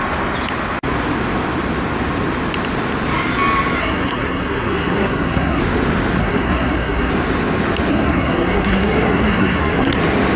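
NS Sprinter Lighttrain (SLT) electric multiple unit running along a station platform: a steady low rumble that grows a little louder toward the end, with a few sharp clicks.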